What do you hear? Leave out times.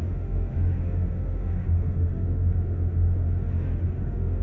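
Car driving, heard from inside the cabin as a steady low rumble of engine and road.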